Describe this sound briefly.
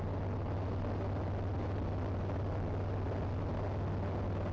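Tecnam P92 light aircraft's Rotax 912 engine and propeller running steadily as a loud, even drone, with a strong low hum and no change in pitch.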